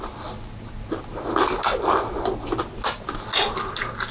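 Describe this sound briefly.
Close-miked chewing and crunching: a mouthful of raw fermented skate with red pepper paste in a perilla leaf, bitten and chewed with many sharp crunches.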